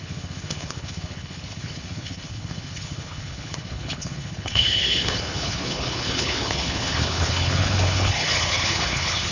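A motor vehicle's engine running steadily, getting louder about halfway through and loudest late on.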